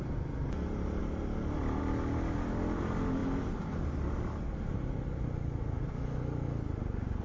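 Motorcycle engine running steadily as the bike is ridden along a road, its note rising briefly about one and a half to two and a half seconds in.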